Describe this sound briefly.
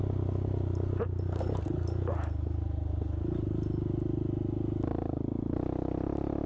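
Honda Grom (MSX125) 125 cc single-cylinder four-stroke engine running under way, its note shifting up and down several times as the throttle and gears change. Occasional knocks and rattles come from the bike riding over a rutted dirt track, heard through a helmet microphone.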